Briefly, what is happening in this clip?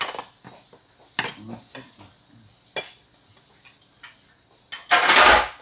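Scattered clinks and taps of metal chopsticks and spoons against side-dish plates and stainless-steel rice bowls.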